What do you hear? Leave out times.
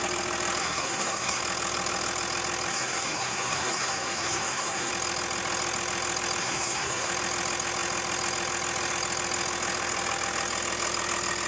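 1999 Dodge Ram 2500's 5.9 L Cummins inline-six turbo-diesel idling steadily.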